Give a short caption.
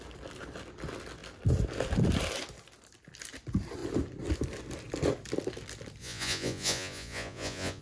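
Plastic packaging crinkling and rustling as hands pull a bagged book out of a box padded with plastic air pillows.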